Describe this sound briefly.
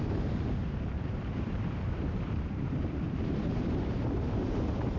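Heavy wind noise buffeting the microphone of a camera mounted on the outside of a Hyundai Veloster N as it drives an autocross course at speed, loud and steady throughout, with the car's running mostly buried beneath it.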